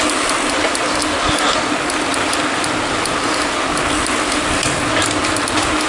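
Riding a bicycle on an asphalt road: steady rolling and wind noise with a faint steady hum, broken by scattered light clicks and rattles.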